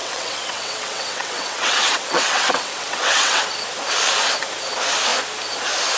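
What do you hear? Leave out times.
Paper towel rubbing over wet, sealer-soaked paper taped to cardboard.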